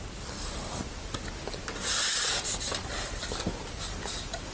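Marker pen tracing along a cardboard template on a vacuum-formed plastic fairing: faint scratchy strokes with small ticks, and one louder scratch about two seconds in lasting about half a second.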